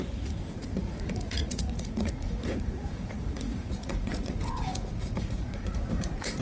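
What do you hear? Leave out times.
Small scattered clicks and taps of a screwdriver working a terminal screw on a contactor while a wire is fed into the terminal.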